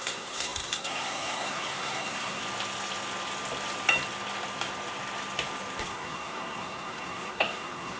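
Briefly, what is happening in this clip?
Pieces of fish sizzling in a nonstick frying pan.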